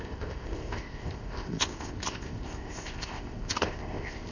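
Close-up eating sounds of people chewing forkfuls of chow mein noodles, with scattered short, sharp clicks over a low steady background.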